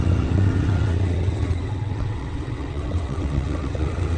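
Motorcycle engine heard from the rider's seat, running steadily and then easing off about one and a half seconds in, leaving a rougher, uneven rumble.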